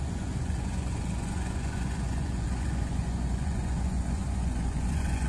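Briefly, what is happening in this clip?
KAI diesel-electric locomotive's engine running with a steady low drone as it hauls a passenger train slowly past, coaches rolling on the rails.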